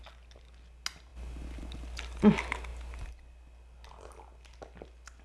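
A person sipping and swallowing an iced drink from a glass, with a single sharp clink of ice against the glass about a second in. Then comes an appreciative "mm" and small lip smacks as she tastes it.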